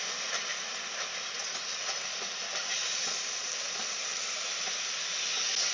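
Rake of steam-heated passenger coaches rolling slowly past on departure: a steady hiss with scattered faint clicks from the wheels on the track.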